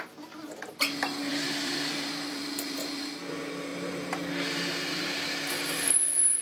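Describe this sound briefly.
Metal lathe turning a steel bar: a few handling knocks and clicks as the workpiece is fitted.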